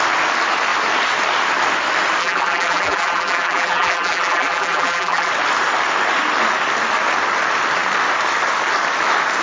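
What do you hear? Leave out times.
Audience clapping steadily and without a break, a long, even applause.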